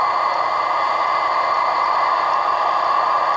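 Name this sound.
machine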